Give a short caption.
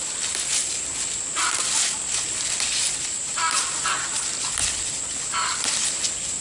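A steady high-pitched drone of insects in the forest.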